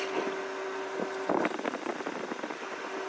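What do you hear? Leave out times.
Scattered light metallic clicks and taps of hand tools working the tie rod end nut and cotter pin on a car's rear suspension knuckle, over a steady hum.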